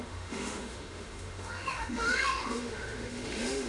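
Young children's voices exclaiming and chattering without clear words as they play, loudest in the second half, over a steady low hum.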